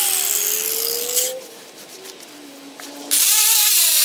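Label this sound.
angle grinder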